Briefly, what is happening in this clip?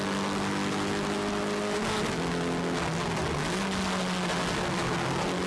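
MGA race car's four-cylinder engine running hard at high revs, heard from the open cockpit over steady wind noise.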